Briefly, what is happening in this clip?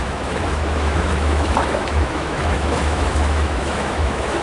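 Gentle sea waves washing on a rocky shore, a steady wash with no break. A low, fluttering rumble of wind on the microphone runs underneath.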